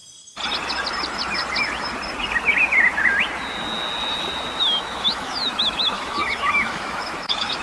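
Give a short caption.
Rainforest ambience of bird calls over a steady hiss.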